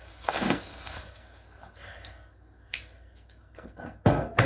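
Bubble wrap and plastic packing rustling and crinkling as it is pulled and torn away by hand, in a few separate bursts, with a louder burst of handling noise near the end.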